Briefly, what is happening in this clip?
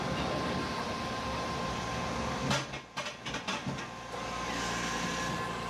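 Pallet jack rolling into a truck trailer: a steady mechanical rumble and hum.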